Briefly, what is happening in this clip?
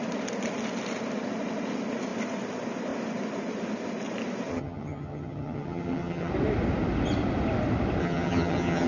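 Water pouring through the open spillway gates of a large dam and crashing into the river below, a steady rushing noise.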